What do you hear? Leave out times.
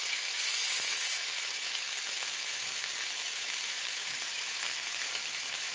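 Marinated chicken skewers frying in butter on a nonstick grill pan.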